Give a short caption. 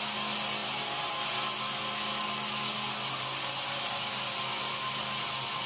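A large band sawmill running, its blade sawing lengthwise through a mahogany log with a steady high hiss.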